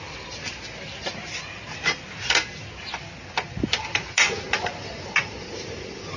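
A series of light, irregular clicks and taps from items being handled on a table, clustered between about two and five and a half seconds in, the sharpest about four and a half seconds in.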